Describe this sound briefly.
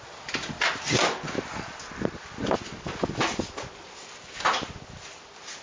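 Irregular knocks, clunks and scraping as a Nissan 240SX's rear seatback is worked loose and lifted out.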